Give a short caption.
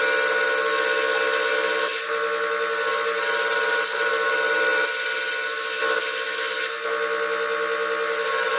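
A click.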